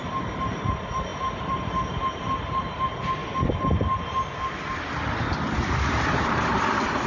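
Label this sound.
diesel locomotive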